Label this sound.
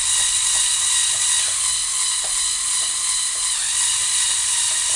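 toy motor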